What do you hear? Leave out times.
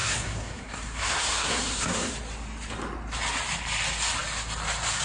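Sheet of paper rustling and crumpling as it is handled and gathered up, with a few light knocks along the way.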